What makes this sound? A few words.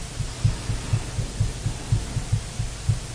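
hum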